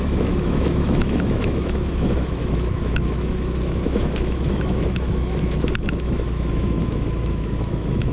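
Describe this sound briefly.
Scooter engine running steadily while riding over a sandy track, with scattered sharp clicks and knocks.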